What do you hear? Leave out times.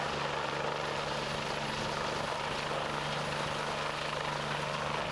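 Air-ambulance helicopter hovering low and coming down to land, its engines and rotor running steadily and loud.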